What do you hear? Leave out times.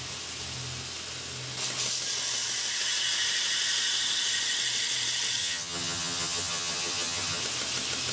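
An angle grinder's abrasive disc cuts a steel blank, its motor tone wavering as the load changes.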